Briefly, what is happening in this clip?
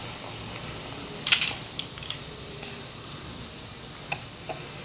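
Hard plastic LEGO Duplo pieces clicking and knocking together a handful of times as a baby handles them.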